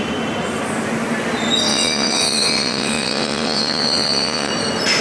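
Passenger train coaches rolling slowly past a platform, steel wheels on the rails running with a steady rumble. From about two seconds in, high-pitched wheel squeal sounds over it, and a couple of sharp metallic clanks come near the end.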